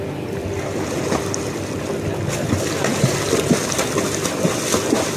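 Open-air river ambience: a steady hiss of wind and water. From about two and a half seconds in, a run of sharp, irregular clicks comes roughly two or three times a second.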